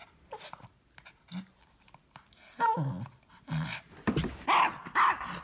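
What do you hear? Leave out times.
Cavalier King Charles Spaniel barking and growling at a vacuum cleaner in short bursts.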